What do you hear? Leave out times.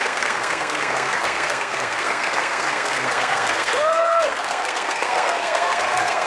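A large audience applauding steadily.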